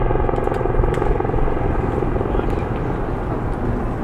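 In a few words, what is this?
aircraft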